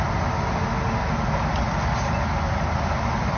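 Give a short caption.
Old truck's diesel engine running steadily under way, heard from inside the cab, with two short hisses of compressed air from the air brake system.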